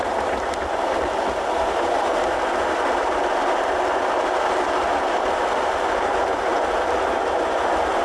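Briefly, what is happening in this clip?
Steady road and engine noise heard from inside a moving vehicle on rain-wet pavement.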